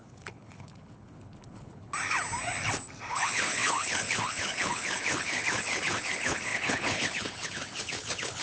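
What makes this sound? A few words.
ornithopter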